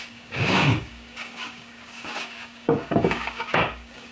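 Pine boards handled and set down on a wooden workbench: a brief sound just under a second in, then a few sharp wooden knocks about three seconds in.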